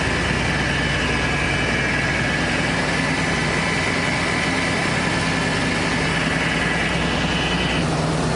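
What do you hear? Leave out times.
Steady engine-room din of running marine diesel generator sets and auxiliary machinery.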